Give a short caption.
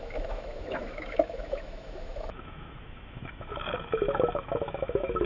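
Muffled underwater sound through an underwater camera: a steady low wash of water noise with a few small clicks.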